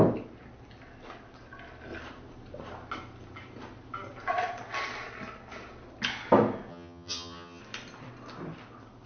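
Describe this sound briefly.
Close-up eating sounds from people eating fresh spring rolls: chewing and mouth sounds with scattered small clicks.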